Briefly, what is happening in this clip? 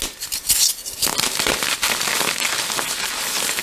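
Blocks of dyed gym chalk snapped and crushed by hand: a dry crunching and crackling as the chalk crumbles into powder, broken by sharp snaps as blocks break apart.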